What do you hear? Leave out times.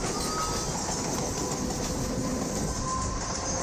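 Mumbai suburban local electric train running at speed, heard from inside a moving carriage: a steady rumble of wheels on rails with clickety-clack over the rail joints.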